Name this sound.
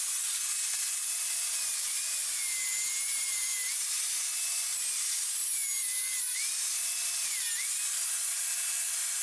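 angle grinder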